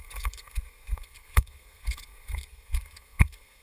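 Footsteps of the person carrying the camera, each jolting it with a dull thud, about two a second.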